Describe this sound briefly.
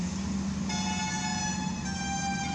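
Steady engine hum of a motor vehicle running close by.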